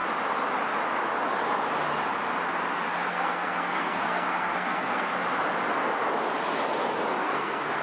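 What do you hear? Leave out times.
Steady road traffic noise from cars passing close by on a multi-lane road: a continuous rush of tyres and engines with no single vehicle standing out.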